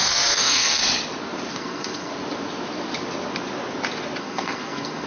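Pressurised CO2 hissing out of a plastic soda bottle of home-carbonated ginger beer as its cap is twisted loose. The rush lasts a little under two seconds, then a few faint, scattered ticks follow.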